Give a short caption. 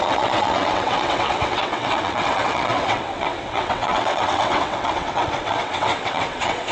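Two steam locomotives double-heading a passenger train and working hard, their exhaust beats coming in a rapid chatter and growing louder as the train approaches.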